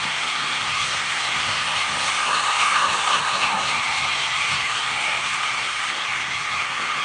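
HO scale model freight train running past on the layout track, a steady mechanical whir of wheels and motor that swells briefly about three seconds in as the wagons pass closest.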